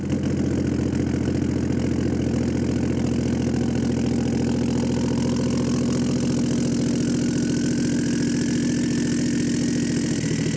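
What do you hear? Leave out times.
BMW E39 530d's 3.0-litre M57 inline-six turbodiesel, fitted with a downpipe and a straight-through exhaust without mufflers, starts cold and idles steadily.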